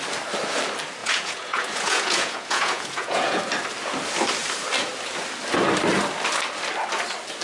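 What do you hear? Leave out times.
Minced wild boar meat being pressed and packed down by gloved fingers into an aluminium foil loaf tin so it sits compact: a run of irregular soft squishes and small foil crackles.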